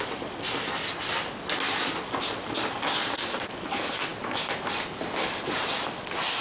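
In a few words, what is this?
marker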